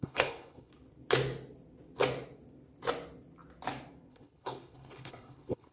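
Fingertips poking into thick, glossy slime in a glass dish: six sharp sticky pops about a second apart, each fading quickly, then fainter crackling as the slime is gathered up near the end.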